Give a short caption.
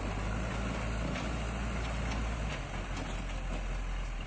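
JCB 3DX backhoe loader's diesel engine running while the machine moves and works its loader bucket, its revs and loudness rising and falling.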